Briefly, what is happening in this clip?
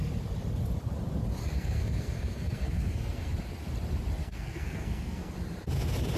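Wind buffeting the microphone over the steady wash of surf on a sandy beach.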